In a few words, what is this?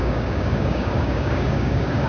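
bus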